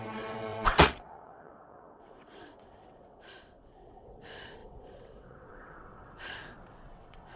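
Film score of sustained chords ending on a loud double hit about half a second in, followed by quiet steady background hiss broken by a few short, soft hissing sounds.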